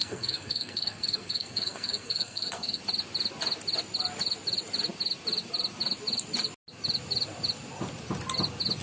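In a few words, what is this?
cricket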